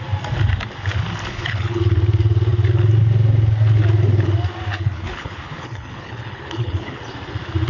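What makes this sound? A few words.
motorcycle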